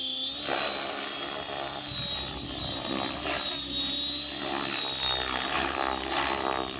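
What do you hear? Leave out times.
Align T-REX 700E electric RC helicopter in flight: a steady high-pitched motor whine with rotor-blade noise whose pitch rises and falls as it manoeuvres.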